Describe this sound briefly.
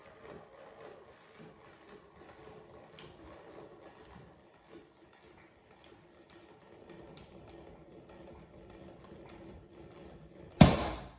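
Handwheel of a manual force test stand being cranked slowly, a faint steady mechanical sound as it pulls 100 lb monofilament fishing line tight.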